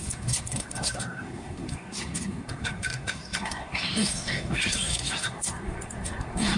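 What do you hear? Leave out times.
Scallop half-shells clicking and scraping on a ceramic plate as they are set down one by one, in light irregular clicks.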